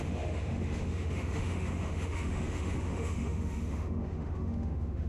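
Boat engine running with a steady low hum, over a constant rush of wind and water.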